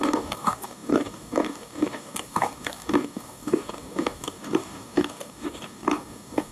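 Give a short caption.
Close-miked biting and crunching of hard grey clay-like chunks.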